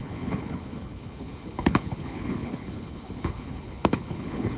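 Aerial firework shells bursting: two loud bangs, about two seconds in and about four seconds in, with fainter bangs between.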